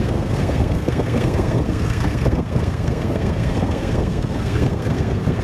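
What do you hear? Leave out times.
Steady low rumble of wind buffeting the microphone, over a vintage grey Ferguson tractor engine idling while it stands with its mounted plough.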